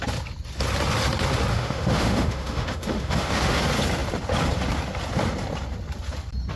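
Palm fronds rustling as they are handled and pushed into place, with a few light knocks; the rustling grows louder about half a second in and eases off near the end.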